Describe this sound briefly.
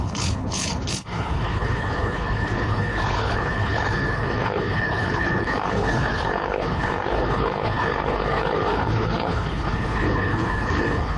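A trigger spray bottle gives several quick squirts.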